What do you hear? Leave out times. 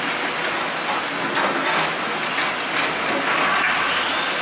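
JCB backhoe loader working.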